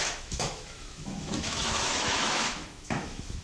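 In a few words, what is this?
floor scraping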